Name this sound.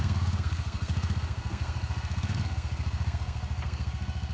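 vehicle engine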